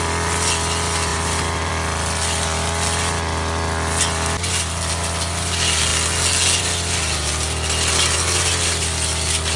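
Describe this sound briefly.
Ogawa backpack brush cutter's two-stroke engine running at high speed while its blade slashes through dense weeds and brush, with frequent crackling hits as stems are cut. The engine note shifts slightly a couple of times.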